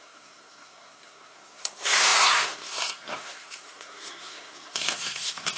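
Paper trimmer's sliding blade cutting through a strip of paper: a click about one and a half seconds in, then a loud rasping slide of the blade carriage along the rail. A second stretch of paper rubbing and sliding near the end.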